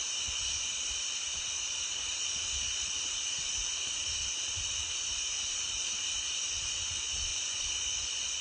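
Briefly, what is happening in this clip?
A steady, high-pitched chorus of calling frogs, unbroken throughout. Irregular low rumbles from walking with the phone sit underneath.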